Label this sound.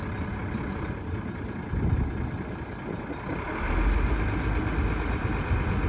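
diesel truck engine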